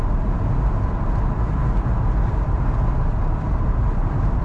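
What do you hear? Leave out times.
Car travelling at motorway speed: a steady, unbroken rumble of road and engine noise, with a faint steady whine above it.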